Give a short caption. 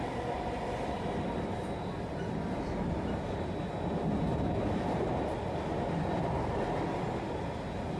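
Inside a Circle Line C830 Alstom Metropolis metro train running between stations: a steady rumble of wheels on rail.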